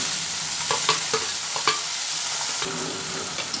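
Chopped tomato sizzling as it hits hot oil with peanuts and spices in a metal kadhai. The sizzle starts suddenly and eases a little near the end, with a few sharp clinks of a metal spoon stirring the pan about a second in.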